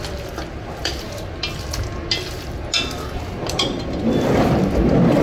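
Chunks of raw pork leg being stirred in a stainless steel pot with a wooden utensil: the wet meat shifts and rustles, and the utensil knocks sharply against the pot about four times.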